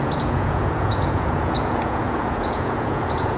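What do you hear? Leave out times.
Outdoor field ambience: a steady low rumble, with short high chirps repeating in twos and threes.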